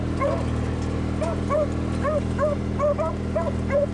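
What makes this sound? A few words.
beagle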